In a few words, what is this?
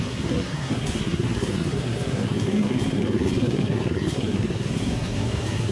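locomotive engine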